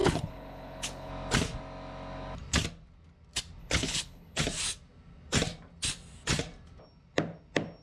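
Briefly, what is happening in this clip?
Nails being driven into wooden floor joists.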